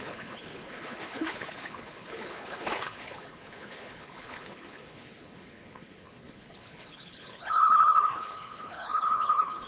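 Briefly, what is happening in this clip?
Bird calling over outdoor ambience: a first stretch of rustling, watery background with a few clicks.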